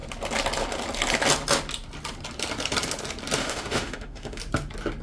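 Plastic packaging crinkling as it is handled: a dense, irregular run of small crackles and clicks.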